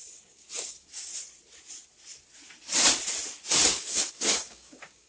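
Plastic bag rustling while being handled, in a series of short bursts, loudest from about three to four and a half seconds in.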